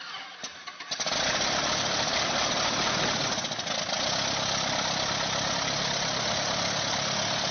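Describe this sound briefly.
Van's RV-8 homebuilt airplane's piston engine on its first start: a brief uneven stretch of cranking.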